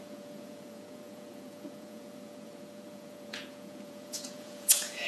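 Room tone with a faint steady mid-pitched hum. A few faint ticks, then a sharp click and a brief rustle near the end.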